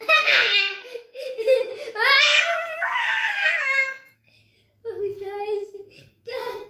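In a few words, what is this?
child laughter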